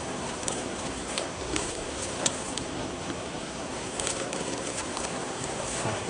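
Light clicks and rustles of fishing tackle being handled on a mat, scattered a few times over a steady outdoor background hiss.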